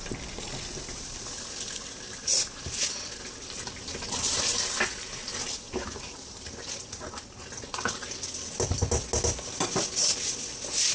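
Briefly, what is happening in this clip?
Thick palm oil stew frying and sizzling in a stainless steel pot while a spatula stirs through it, with scattered clicks. Late on, a single dull thud stands out as the loudest sound.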